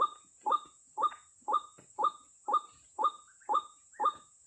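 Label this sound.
waterhen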